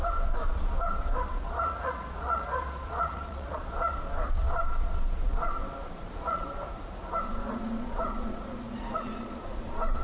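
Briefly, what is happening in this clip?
A flock of geese honking.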